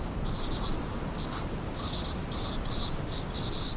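Dry-erase marker writing on a small whiteboard: a faint, quick run of short, high-pitched strokes as the letters are formed.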